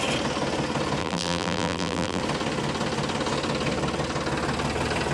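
Tractor engine running steadily with a fast, even knocking beat.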